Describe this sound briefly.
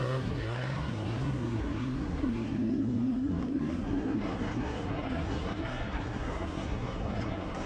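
Yamaha motocross bike engine heard from its own onboard camera, revving up and down through gear changes under hard throttle.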